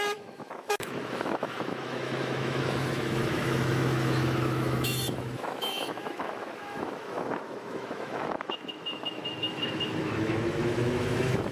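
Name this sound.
truck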